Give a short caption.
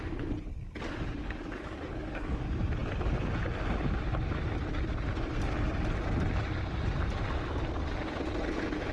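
Mountain bike descending a dirt trail: tyres rolling over the ground and the bike rattling, with wind rushing over a chest-mounted GoPro's microphone.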